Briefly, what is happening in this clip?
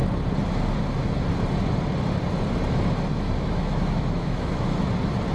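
Inside the cabin of a BMW E46 330Ci with a 3.0-litre straight-six, at steady autobahn speed: a constant low engine drone mixed with road and wind noise, with no gear changes or changes in pitch.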